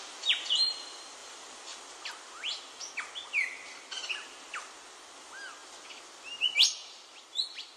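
Wild birds calling in eucalypt bushland: a run of quick chirps and short whistled notes sliding up and down in pitch, with two loud, sharp calls, one right at the start and one about six and a half seconds in.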